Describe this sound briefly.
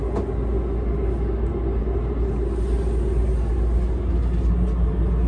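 Railway platform ambience beside a standing passenger train.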